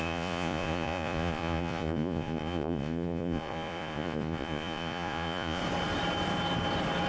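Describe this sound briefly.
Steady low rumble with a faint steady hum from a large container ship passing close by under way.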